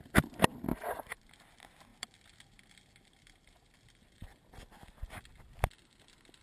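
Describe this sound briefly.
Handling noise of a band-powered speargun underwater, picked up through the camera mounted on it: scattered sharp clicks and knocks, some in short clusters, with quiet stretches between.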